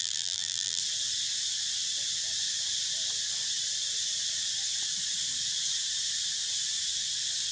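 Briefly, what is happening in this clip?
Steady, unbroken high-pitched drone of an insect chorus, with a low rumble underneath.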